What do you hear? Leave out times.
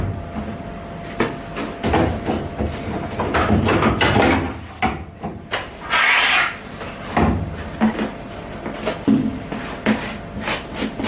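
Irregular knocks, clicks and clatters from handling a front-loading washing machine: loading the drum and working the detergent drawer, with two brief rushing noises. A faint steady hum runs underneath.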